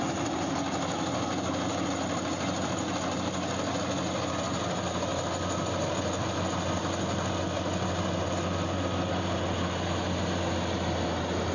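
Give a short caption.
GAM Ruilong tracked combine harvester running while cutting paddy rice.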